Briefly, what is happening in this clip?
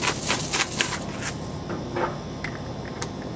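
Hand-twisted pepper grinder cracking coarse pepper.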